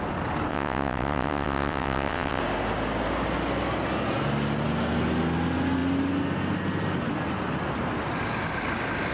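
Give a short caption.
Articulated diesel lorries driving past one after another, engines running and tyres on the road, over steady traffic noise.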